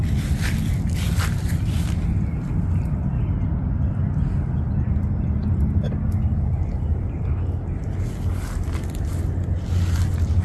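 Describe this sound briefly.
A steady low outdoor hum, with scattered short clicks and rustles.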